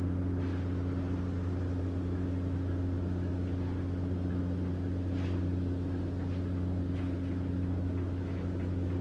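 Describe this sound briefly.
A steady low engine hum, as of an engine idling, with no revving.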